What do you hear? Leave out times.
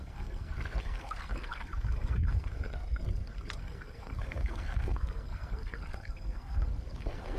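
Kayak paddle strokes.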